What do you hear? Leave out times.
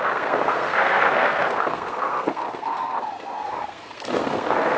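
KTM 350 EXC dirt bike's single-cylinder four-stroke engine running along a trail, mixed with wind rushing over the helmet-mounted microphone.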